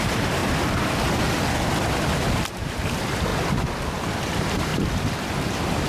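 Surf washing and foaming against lava rocks at the shoreline, with wind on the microphone; a single sharp click about two and a half seconds in.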